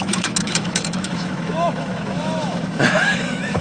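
A steady low hum under faint, distant voices, with a quick run of sharp clicks and knocks in the first second, the sound of handling on a boat deck.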